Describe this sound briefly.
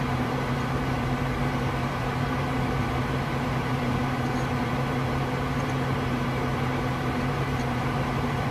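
Steady hum of a running desktop computer's cooling fans and power supply, a constant low drone with a fainter tone above it that does not change.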